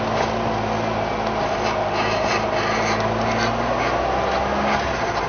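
Toyota AE82 Corolla FX16's four-cylinder 4A-GE engine running steadily under tyre and road noise as the car drives, with scattered light clicks and rattles. The engine note shifts about four seconds in. It is heard close to the wheel, from a camera mounted on the car's body.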